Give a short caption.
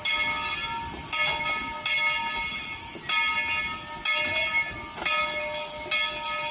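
Steam locomotive bell ringing in steady, evenly spaced strokes.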